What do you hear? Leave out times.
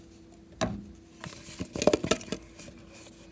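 Small plastic cosmetic containers being handled and opened by hand: scattered sharp clicks and taps of caps and lids.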